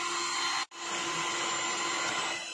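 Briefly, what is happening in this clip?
Electric hand mixer's motor running steadily with a high whine as its twin wire beaters cream butter and powdered sugar in a bowl.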